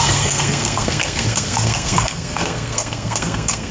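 Hooves of two carriage horses clip-clopping on an asphalt road, a quick, uneven run of hoof strikes.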